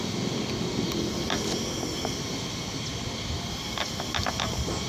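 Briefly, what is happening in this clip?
A few faint, scattered clicks from fishing rod and reel handling while a hooked fish is being played, over a steady high-pitched hum of insects.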